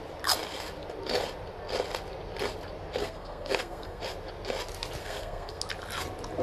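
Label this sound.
chewing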